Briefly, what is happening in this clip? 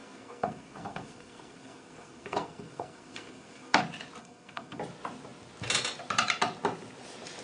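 Irregular clicks, ticks and short scrapes of a screwdriver fastening the plastic pull-start cover back onto a Husqvarna 55 chainsaw, coming in scattered clusters.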